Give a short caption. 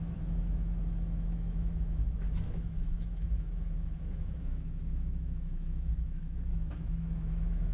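MAN truck's diesel engine running while the lorry drives slowly, heard from inside the cab as a steady low drone.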